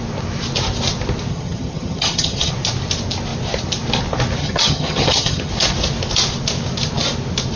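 Small dog playing with toys on a hardwood floor: a run of light clicks and knocks starts about two seconds in and lasts some five seconds, with a couple of sharper knocks in the middle, over a faint low hum.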